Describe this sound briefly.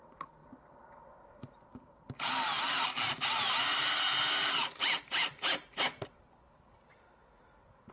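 Cordless drill-driver driving a screw into the uPVC window frame.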